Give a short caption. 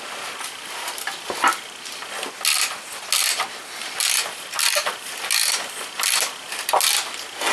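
Hand ratchet wrench clicking in repeated strokes as bolts on a garden tractor's differential housing are turned.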